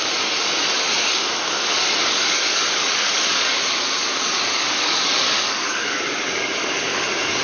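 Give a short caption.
Handheld hair dryer blowing steadily, its rush of air growing louder and softer as it is swept over the hair.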